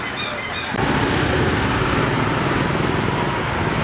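Street traffic of motorbikes and cars: engine and road noise that jumps suddenly louder about a second in and then runs steadily. Before the jump, a few short high chirps repeat about three times a second over quieter street noise.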